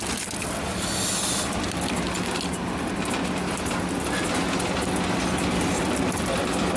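Steady rumble and hum inside a sleeper car of a train, with a short rustle of a plastic bag about a second in.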